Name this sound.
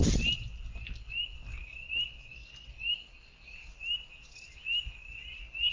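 RC boat motor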